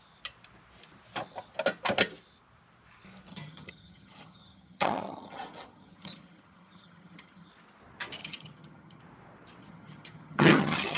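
Handling noises from tools and metal parts: a run of small clicks and knocks at first, a single knock about four and a half seconds in as the air conditioner condenser's sheet-metal service panel comes off, a short clatter, then a loud bang with a rattling tail near the end.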